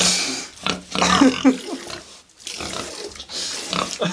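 Young pigs grunting in a series of short, rough calls, with a brief pause about two and a half seconds in.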